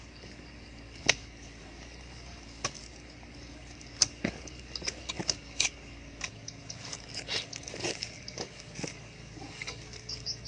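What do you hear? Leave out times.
Steel digging spade chopping into dry, stony soil: scattered sharp knocks and scrapes.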